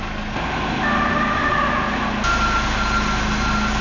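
Telehandler's diesel engine running under load as it moves a truck chassis, with a steady high tone over the engine note. The sound gets louder and hissier about two and a half seconds in.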